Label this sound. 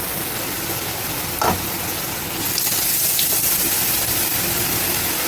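deep frying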